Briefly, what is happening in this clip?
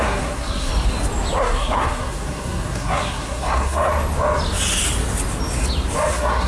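A dog barking repeatedly in short barks, some in quick runs of two or three, over a steady low rumble.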